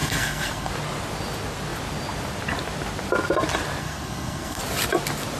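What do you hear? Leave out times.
A flat granite cooking slab set down and shifted on the fire-pit rocks so it sits level.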